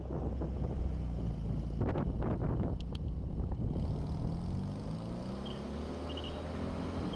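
Volkswagen Beetle's air-cooled flat-four engine running as the car circles close by, its pitch climbing in the second half and falling away near the end. A few sharp knocks come about two and a half seconds in, over wind rumble on the microphone.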